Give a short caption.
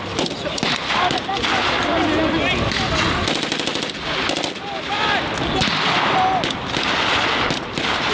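Blank gunfire from rifles and machine guns in a reenacted firefight: scattered single shots and rapid bursts throughout.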